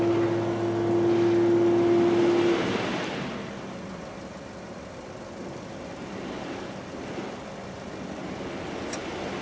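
Steady hum and rumble of a freight train running past, which cuts off about three seconds in and leaves a quieter, even background noise. One short click near the end.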